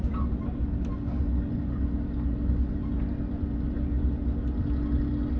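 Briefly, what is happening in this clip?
Open-sided parking-lot tram driving along at a steady speed: a constant engine drone with a low rumble, heard from aboard an open passenger car, with scattered light rattles and clicks.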